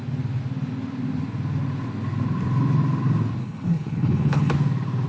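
A low rumble of background noise that swells and fades, with a quick double click of a computer mouse near the end.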